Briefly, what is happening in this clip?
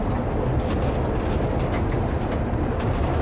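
Steady engine and road noise heard from inside a moving vehicle's cab, a low drone with the hiss of tyres on the road and a few light rattles.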